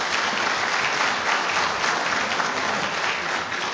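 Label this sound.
audience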